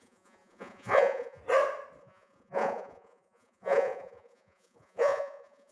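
A dog barking: six barks, roughly a second apart.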